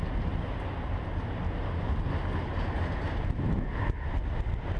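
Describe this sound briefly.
Autorack freight cars rolling past on the rails: a steady rumble of wheels, with a few sharp clicks.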